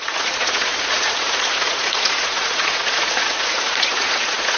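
Steady, dense hiss with fine crackling, like rain falling on a surface; it cuts off suddenly at the end.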